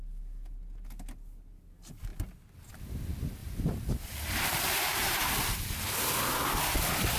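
Wind rushing across the microphone, loudest in gusts from a little past halfway, with scattered low thumps of handling.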